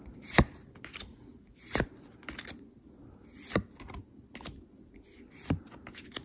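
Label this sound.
playing cards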